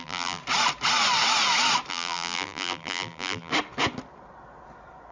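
Cordless drill driver driving screws into a uPVC window frame to fix a cockspur handle: a few short bursts, a longer run of about two seconds, then a quick string of short blips, stopping about four seconds in.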